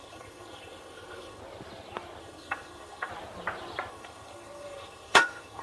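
Five sharp knocks spaced about half a second apart, then one much louder crack near the end, over a faint outdoor background.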